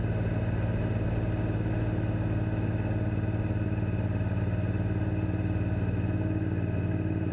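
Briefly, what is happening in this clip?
Suzuki Boulevard C90T cruiser's V-twin engine running steadily at road speed.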